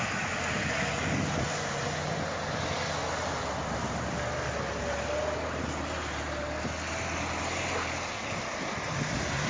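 Ford Ranger pickup's engine running under load through mud, with rising revs in the second half, and wind buffeting the microphone.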